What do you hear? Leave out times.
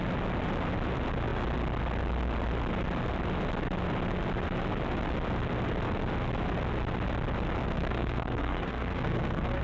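Loud, steady static hiss with a low hum underneath, unchanging throughout: the noise an analog FPV video receiver's recorder picks up in place of real sound.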